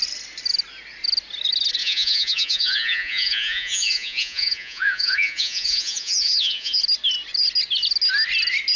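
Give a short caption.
Several birds singing and calling in overlapping short chirps and trills, over the steady, evenly pulsing chirping of insects.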